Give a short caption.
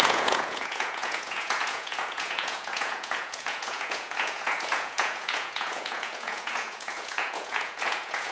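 Audience applauding.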